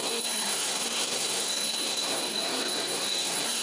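Aluminum-plastic composite (PAP) pipe extrusion line running: a steady machine noise with a thin, steady high-pitched whine over it.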